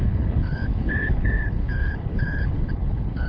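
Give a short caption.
Wind rushing over the microphone in paraglider flight.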